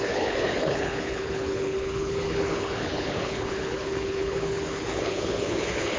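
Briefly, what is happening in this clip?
Panasonic MC-V574500 (Power Wave) upright vacuum cleaner running, a steady motor whine under an airflow hiss that swells and eases again and again.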